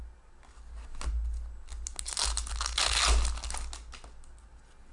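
Plastic wrapper of a trading-card pack crinkling and tearing for about a second and a half near the middle, with a few light clicks of cards being handled before and after.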